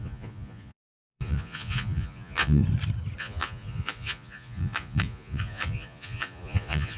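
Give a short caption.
Machete blade chopping into a palmyra palm fruit: a series of sharp, irregular knocks and cracks as the fibrous husk is hacked open to free the ice-apple kernels.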